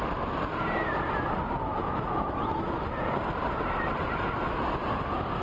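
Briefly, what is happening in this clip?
Onboard sound of a Multiplex EasyStar RC plane in flight: the electric pusher motor's whine rising and falling in pitch under heavy wind rush.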